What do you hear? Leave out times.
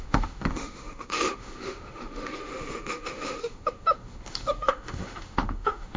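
A man laughing hard in breathless wheezes and short high yelps, with scattered knocks and clicks.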